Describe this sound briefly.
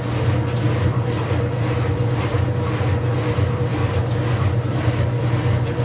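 Whirlpool Supreme belt-drive top-loading washer with its basket spinning: a steady motor-and-transmission hum with a constant mid-pitched whine, unchanging throughout.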